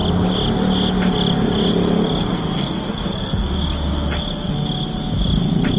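Crickets chirping in a steady pulsing rhythm, about two to three chirps a second, over a low rumble of car engines.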